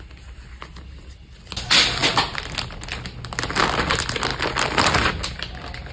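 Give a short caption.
A clear plastic garment bag crinkling as it is handled and pulled off clothing.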